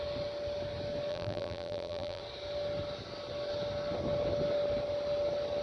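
Jet airliner's engines running on a distant runway: a steady high whine over an uneven low rumble.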